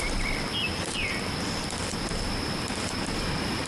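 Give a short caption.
Footsteps and twig snaps on a forest floor, with small bird chirps over a steady high insect drone.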